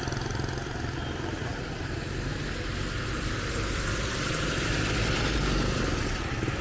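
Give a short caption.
Street ambience: motorbikes passing now and then, with people talking in the background.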